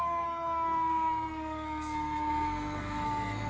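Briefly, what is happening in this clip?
A fire truck's mechanical siren winding down: one long tone that slowly and steadily falls in pitch. Under it is the low rumble of the tower ladder truck's engine as the truck pulls past.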